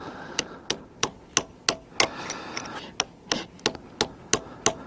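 Hammer striking a chisel held against a seized snap ring on a Bobcat E50 excavator's hydraulic X-Change, in two runs of sharp taps about three a second, with a short break just past the middle. The ring is wedged tight in its groove because the threaded piston bushing has backed out against it.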